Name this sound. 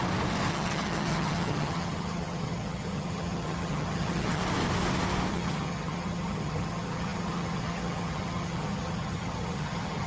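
ocean waves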